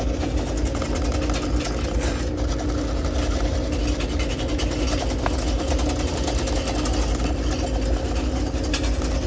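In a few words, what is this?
drain snake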